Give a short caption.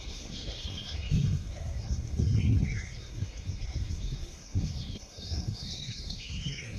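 Several birds chirping and calling in short, gliding notes throughout, over irregular low gusts of wind buffeting the microphone.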